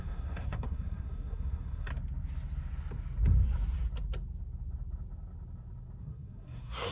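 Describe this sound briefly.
Car interior sounds.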